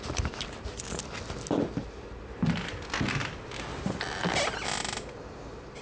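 Clothing and small objects being handled: a series of clicks, rustles and creaks, with a sharp knock about one and a half seconds in and a short rasp of quick, even ticks, like a zipper or ratchet, about four and a half seconds in.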